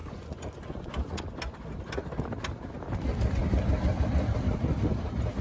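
Small fishing boat's engine idling as a low, uneven rumble that grows louder about halfway through, with water splashing along the hull and a few light clicks from the net being handled.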